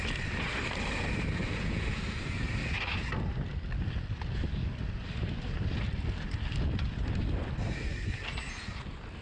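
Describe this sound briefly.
Wind buffeting the camera microphone on a mountain bike riding fast along a dirt trail, with the tyres rolling over dirt and the bike rattling and knocking over bumps.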